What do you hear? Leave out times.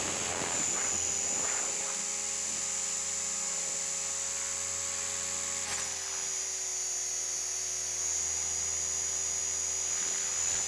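Align T-REX 500 electric RC helicopter heard from its own nose: a steady high motor-and-gear whine over the rotor's hum, its pitch stepping a few times as the head speed changes.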